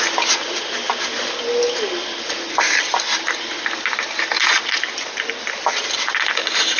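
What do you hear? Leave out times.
Wooden staves and a plastic glue bottle handled on a workbench during a glue-up: scattered light clicks and taps.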